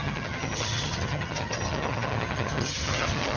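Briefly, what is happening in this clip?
Natural-gas Freightliner M2 garbage truck with an Amrep automated side-loader arm at work. The engine's pitch rises and falls again and again as the hydraulic arm grabs, lifts and tips curbside carts.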